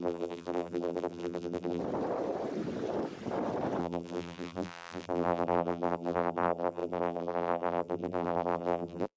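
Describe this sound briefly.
Shallow mountain stream running over stones, a loud steady rushing noise that breaks off briefly a few times.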